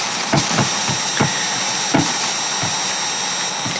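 A handful of short, sharp clicks at irregular intervals, typical of a computer mouse being clicked, over a steady background hiss.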